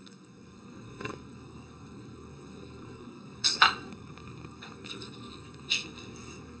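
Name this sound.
click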